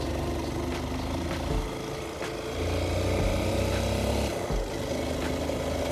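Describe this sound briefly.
Motorcycle engine running steadily while riding a rough dirt road.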